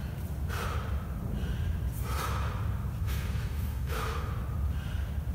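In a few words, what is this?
breathing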